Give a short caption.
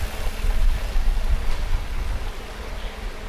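Outdoor street ambience with gusty wind rumbling on the microphone over a steady hiss.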